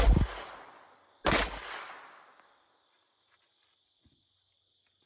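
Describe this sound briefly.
Ten 9mm pistol shots in two strings of five, each shot with a short echoing tail.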